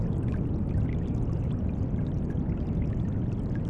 Soundscapes > Nature
flood tide 2 - baywood - 12.25
The sound of a stream formed when the tide rises enough to break over the small hill between the marsh plants and the sand, filling up a temporary pond.
beach, field-recording, stream, water